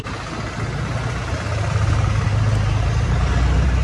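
A car driving: a steady low engine hum with road noise, getting louder about two seconds in. The sound changes abruptly just after the start.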